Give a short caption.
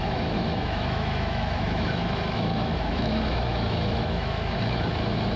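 Honda CT125's single-cylinder four-stroke engine running as the bike is ridden over gravel and sand. Its note holds steady.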